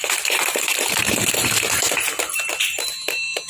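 A small group applauding by hand, a dense patter of claps that thins out and stops near the end.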